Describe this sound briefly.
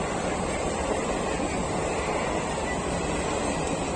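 Steady rushing rumble of a rake of high-capacity parcel vans rolling past at speed over a level crossing.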